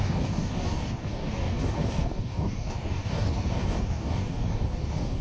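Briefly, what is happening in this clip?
Express passenger train running at speed, heard from aboard: a steady rumble of wheels on rail with clickety-clack over the joints.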